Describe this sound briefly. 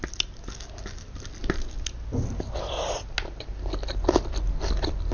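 A person chewing a mouthful of rice and crunchy side dishes, with many short crunches and wet mouth clicks.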